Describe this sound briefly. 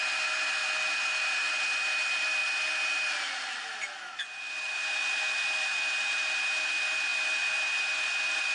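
CNC router's 0.75 kW spindle running with a steady high whine over a hiss while a 2 mm end mill cuts aluminium angle.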